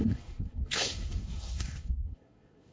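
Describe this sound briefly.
Plastic drink bottles tumbling and clattering down a board, a dense run of knocks and scraping that thins out into scattered clicks.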